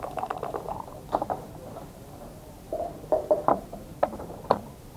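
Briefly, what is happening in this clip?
Backgammon checkers and dice clicking and clattering against the board as pieces are moved.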